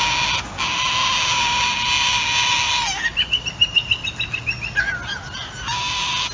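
White cockatoos calling as they lock beaks: a quick run of short, high chirps about three seconds in, then a brief wavering squawk. A steady high tone runs underneath, dropping out while they call.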